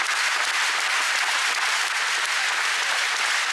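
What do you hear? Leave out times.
Arena crowd applauding.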